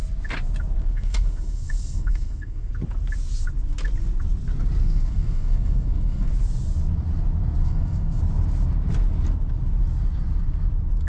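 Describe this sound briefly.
Cabin noise of a Kia Sorento 1.6 T-GDI hybrid SUV driving over cobblestones: a steady low tyre rumble with frequent small knocks and rattles, and a faint engine note rising now and then.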